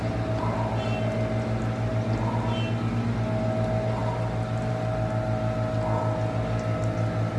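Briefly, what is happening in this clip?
A small motor running steadily.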